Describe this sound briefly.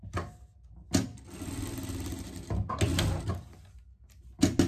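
Industrial straight-stitch sewing machine running in two short stitching runs, with scattered clicks.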